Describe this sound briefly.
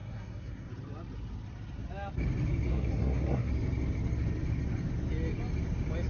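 Engine and road noise inside the cabin of a Tata Magic shared van on the move, with faint voices in the background.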